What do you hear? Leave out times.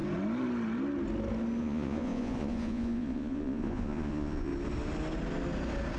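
Car engine idling steadily, with a couple of short blips of revs.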